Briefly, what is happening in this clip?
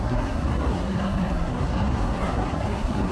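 Escalator running while being ridden upward: a steady low rumble with a constant hum, and a few faint clicks from the moving steps.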